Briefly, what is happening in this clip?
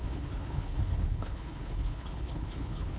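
Truck engine and tyre noise on a wet highway, heard from inside the cab while driving: a steady low rumble.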